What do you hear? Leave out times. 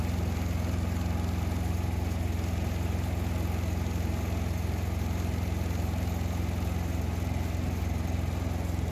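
Freightliner semi truck's diesel engine idling steadily: a constant low drone.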